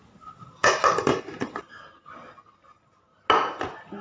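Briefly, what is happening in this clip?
Plate and round metal cake pan clinking and knocking together as the plate is laid over the pan and the two are turned over and set down on the table.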